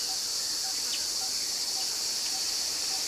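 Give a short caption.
Insects buzzing in a steady, high-pitched drone, with scattered short bird chirps.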